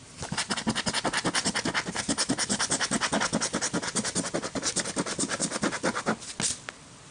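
Scratch-off lottery ticket being scratched in quick back-and-forth strokes, about six a second, for some six seconds, ending with one sharp tap.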